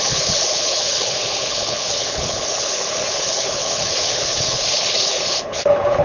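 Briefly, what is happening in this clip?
Sandpaper hissing steadily against a wooden vase spinning on an electric wood lathe.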